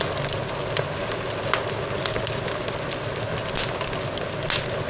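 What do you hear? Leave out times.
Wood logs burning in a fireplace, crackling with irregular sharp pops, a handful of them much louder than the rest, over a faint steady hum.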